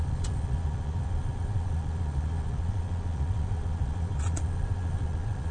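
Caterpillar 980M wheel loader's diesel engine idling steadily, a low even rumble heard inside the cab, with a couple of brief clicks.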